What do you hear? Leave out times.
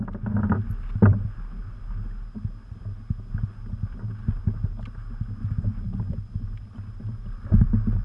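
Wind buffeting the microphone and choppy water slapping a kayak's hull in strong wind, a steady low rumble with a few brief knocks as anchor gear is handled on deck.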